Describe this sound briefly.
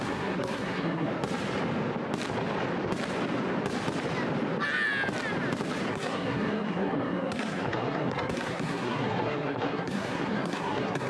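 Fireworks display: aerial shells bursting in quick succession, the reports so close together that they run into one continuous din.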